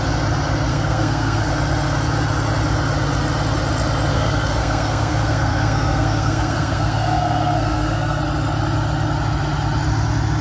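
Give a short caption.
Rice combine harvester's 270-horsepower Hino diesel engine running steadily under load while the machine cuts and threshes rice.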